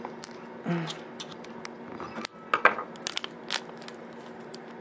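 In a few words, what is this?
tablet battery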